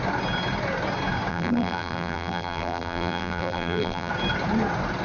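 A truck's reversing beeper: a short, high beep repeating about every two-thirds of a second, stopping near the end, over a low engine rumble.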